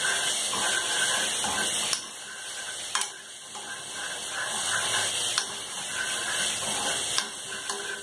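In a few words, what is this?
frying food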